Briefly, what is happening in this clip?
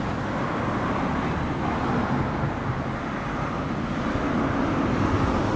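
Single-cylinder four-stroke engine of a 2013 Yamaha Cygnus-X SR scooter running at idle through its Realize aftermarket exhaust.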